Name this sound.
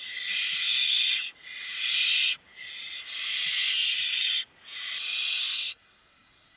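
barn owl chick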